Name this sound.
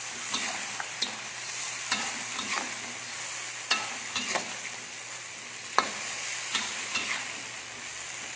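wok frying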